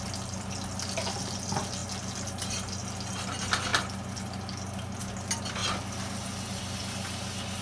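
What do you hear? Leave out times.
Steady sizzle of yeast dough frying with apple jam in a black steel frying pan, with a low hum underneath.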